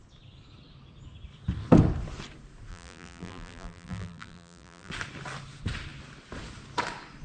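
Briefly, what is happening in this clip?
Footsteps of a person walking over rough, debris-strewn ground, with a steady run of short crunches and scuffs.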